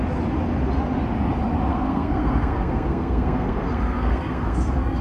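Steady city street noise: a low, even traffic rumble.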